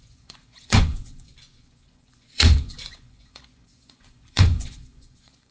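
Three dull thumps, each fading quickly, spaced about one and a half to two seconds apart, from hands handling a stack of baseball cards at a table.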